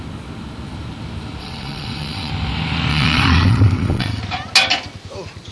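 A motorcycle riding up and passing close by, its engine growing steadily louder to a peak about three and a half seconds in and then fading away. Near the end come two loud, sharp clacks.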